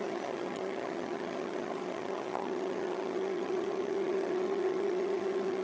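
A steady mechanical hum: one constant mid-pitched tone over an even hiss, with a faint tick about a second in.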